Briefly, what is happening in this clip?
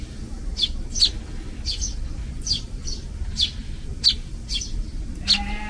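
Eurasian tree sparrow fledglings begging for food.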